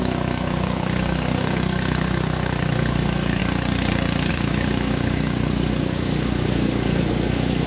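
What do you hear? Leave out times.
Steady high-pitched chorus of rainforest insects, crickets or cicadas, droning without a break.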